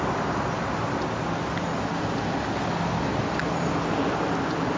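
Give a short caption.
A 2011 Ford F-250's 6.2-litre V8 idles steadily.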